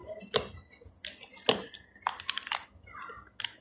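Small plastic clicks and short scrapes at irregular intervals: hands working at a tight-fitting Beyblade frame part, trying to pry it loose.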